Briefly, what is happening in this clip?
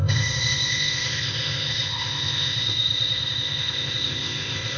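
Grizzly G0555X band saw running with a steady motor hum, its blade cutting a short relief cut into a pine board.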